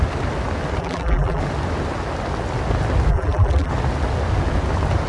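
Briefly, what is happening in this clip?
Steady heavy rain, a dense even hiss of drops.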